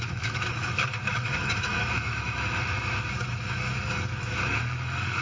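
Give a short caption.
Desert race vehicle's engine running hard at steady speed, heard from inside the cab, with many short knocks and rattles as it runs over rough dirt.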